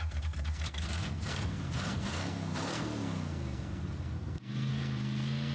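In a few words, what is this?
car engine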